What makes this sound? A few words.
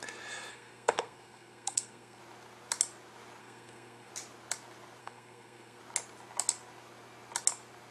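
computer mouse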